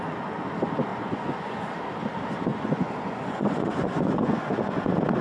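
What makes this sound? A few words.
hail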